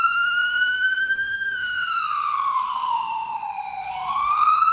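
Siren wail: one steady pitch with overtones that climbs, slides slowly down from just under two seconds in, then climbs again about four seconds in.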